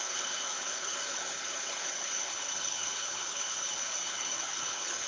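KitchenAid Classic tilt-head stand mixer running steadily at low speed, its beater mixing flour into a butter, sugar and egg batter. The motor hum is even, with a steady high whine over it.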